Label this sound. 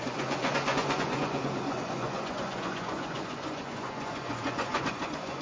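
steam engine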